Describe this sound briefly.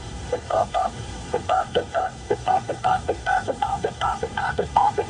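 Uniden DXAI388-2 cordless phone dialing out through a phone line simulator to check that its numbers dial correctly.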